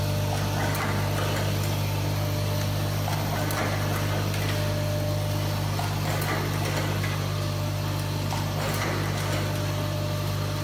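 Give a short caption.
Automatic nylon cable tie tying machine running.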